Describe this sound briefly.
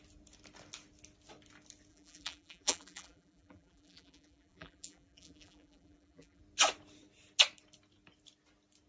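Shiba Inu licking and chewing konjac jelly from a squeeze pouch: irregular wet smacking and clicking of its mouth, with a few sharper clicks and a faint steady hum underneath.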